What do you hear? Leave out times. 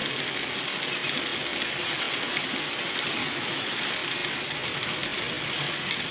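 Steady road and tyre noise heard from inside a moving car on a snowy road: an even hiss with no distinct knocks or engine note standing out.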